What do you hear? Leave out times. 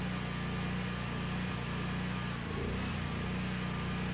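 Generac 15,000-watt portable generator engine running steadily at constant speed, a loud, even drone.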